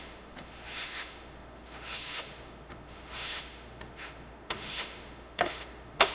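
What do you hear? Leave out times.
Steel drywall knife scraping joint compound across screw heads on drywall, laying it on and wiping it off. It comes as a series of short scraping strokes, the later ones sharper.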